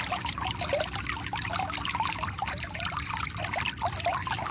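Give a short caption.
Shallow stream of clear water flowing steadily over rounded stones and pebbles.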